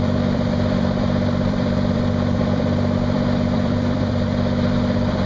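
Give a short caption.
Cirrus SR22's six-cylinder Continental engine and propeller running steadily, a constant drone heard inside the cabin.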